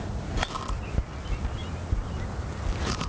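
A single sharp click about half a second in, as a golf driver strikes a ball in a putting stroke, over a steady rumble of wind on the microphone.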